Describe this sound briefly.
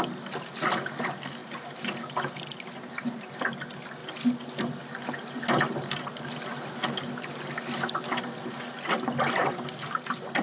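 Water splashing and slapping against a small paddled craft as it is paddled through open water, in many irregular sharp splashes.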